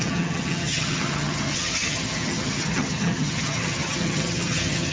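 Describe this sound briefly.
Steady din of a forging line's machinery.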